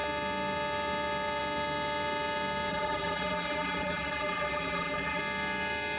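A train's locomotive air horn sounding one long, steady blast, several tones at once, as the train signals its departure.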